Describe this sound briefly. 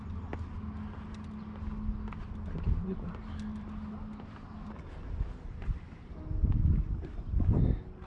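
Footsteps going down concrete steps and out over loose shoreline rock, with scattered knocks.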